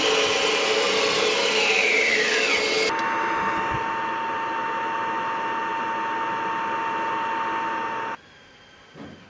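Metal-cutting bandsaw running and cutting through a pommel block, with a whine that slides down in pitch; about three seconds in it changes to a steadier machine run with one fixed whine, which cuts off abruptly about eight seconds in. Faint scratching of a scribe marking the block follows near the end.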